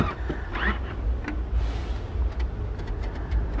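Electric motor of a Mercedes GL 350's power-folding third-row seat running as the seat back folds down flat, a steady low hum.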